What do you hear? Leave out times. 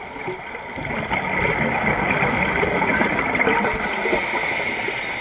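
A scuba diver's regulator breathing underwater.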